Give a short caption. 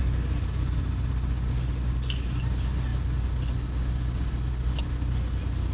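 Cicadas in the trees, a loud, steady, high-pitched buzz with a fine pulsing texture, over a steady low hum.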